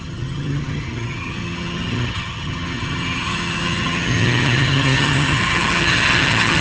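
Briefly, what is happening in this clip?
Motorcycle engine accelerating away through the gears.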